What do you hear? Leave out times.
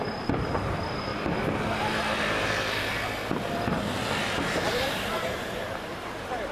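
Crowd chatter on a street, with a motor vehicle passing close by.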